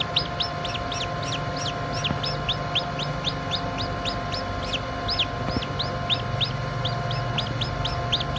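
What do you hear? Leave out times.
Newly hatched chick peeping.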